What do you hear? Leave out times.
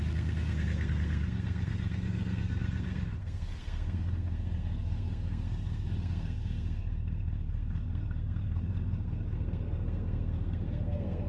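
1967 Chevrolet Impala's engine running at idle.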